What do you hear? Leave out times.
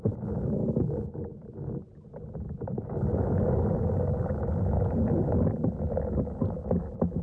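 Muffled underwater rumble and swishing of water as a manual pool vacuum head with hose is pushed across the pool floor, heard from under the water, swelling and easing with the strokes.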